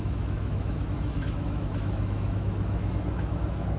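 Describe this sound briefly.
Steady low engine hum of a coach bus, heard inside the passenger cabin.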